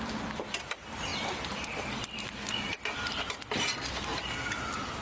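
Oil sizzling steadily in a frying pan as a large fritter fries. Several sharp clicks and scrapes come from metal tongs and a spoon against the pan as the fritter is lifted to check its underside.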